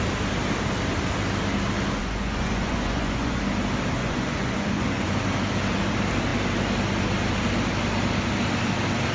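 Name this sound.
factory machinery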